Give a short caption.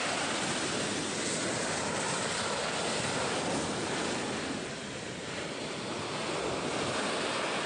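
Ocean surf breaking and washing up the shore, with wind buffeting the microphone.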